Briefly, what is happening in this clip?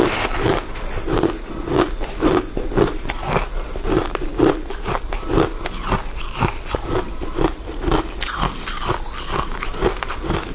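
Crushed sweet ice being bitten and chewed, close to the mouth.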